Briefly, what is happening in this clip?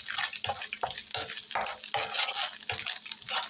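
Scrambled eggs sizzling in hot oil in a frying pan while a spatula stirs and scrapes through them in quick, irregular strokes.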